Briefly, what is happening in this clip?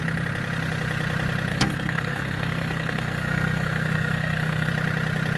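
John Deere 770 compact tractor's three-cylinder diesel engine running steadily while the front-end loader is raised, with a steady high whine above the engine note.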